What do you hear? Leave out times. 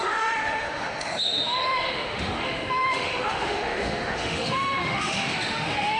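Voices of spectators and players calling out across an echoing school gym during a basketball game, with a basketball bouncing on the court.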